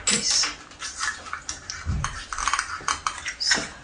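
Small metal furniture fittings, barrel nuts and bolts, clicking and clinking as they are handled and fitted into the holes of a wooden table frame. The clicks are irregular, with a few sharper ones near the start and near the end.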